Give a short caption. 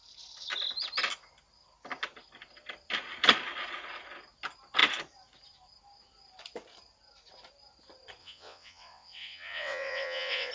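Steady high-pitched chirring of insects, with scattered short clicks and knocks of things being handled.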